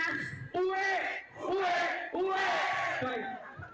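Loud, drawn-out shouts, about four long syllables in a row, over crowd noise, fading near the end.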